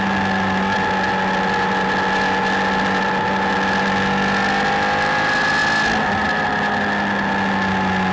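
Suzuki Hayabusa inline-four motorcycle engine in a race car, running loud at steady revs through a corner, heard onboard. A hiss of wind over the microphone drops away about five and a half seconds in.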